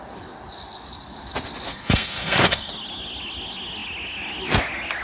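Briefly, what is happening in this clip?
A phone being handled against a window frame.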